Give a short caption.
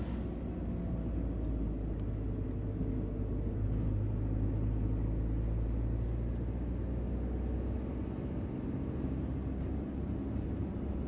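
Car driving on a smooth asphalt road: steady low engine and tyre rumble.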